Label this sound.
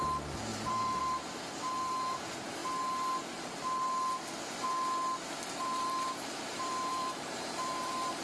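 excavator backup alarm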